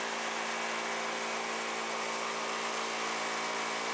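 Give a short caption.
Electric-motor wood hammer mill running steadily while grinding branches.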